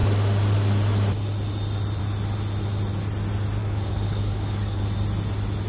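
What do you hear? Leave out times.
KC-130J Super Hercules turboprop engines with six-bladed propellers running. The sound jumps between steady sections.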